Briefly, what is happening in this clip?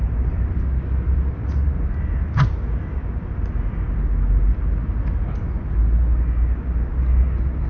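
Outdoor bankside ambience.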